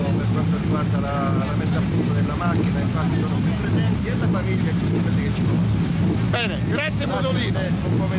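A man talking over the steady low hum of a car engine running.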